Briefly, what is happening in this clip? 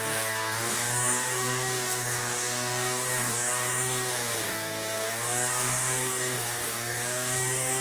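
Small TU26 two-stroke engine, taken from a sprayer, running on a homemade remote-control lawn mower.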